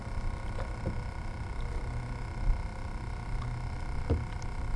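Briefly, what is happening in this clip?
Low steady rumble of wind and choppy water around a kayak, with a few faint scattered taps.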